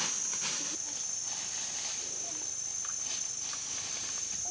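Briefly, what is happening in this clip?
A steady high-pitched insect drone.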